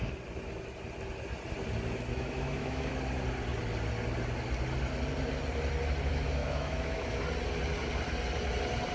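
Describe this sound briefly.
Steady low diesel rumble of a slowly approaching Canadian National freight locomotive.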